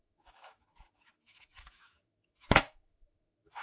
Sound effects > Objects / House appliances
Picking up and dropping a small sketchbook on a countertop multiple times.